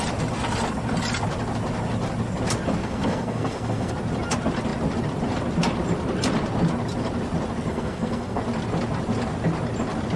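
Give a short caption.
Narrow-gauge Talyllyn Railway train on the move: a steady rumble of wheels on track, with irregular sharp clicks and knocks scattered through it.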